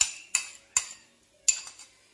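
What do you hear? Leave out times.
A metal spoon clinking and tapping against the rim of a glass bowl, about a dozen sharp clinks at an irregular pace, as thick yogurt is scraped and knocked out into a mixing bowl.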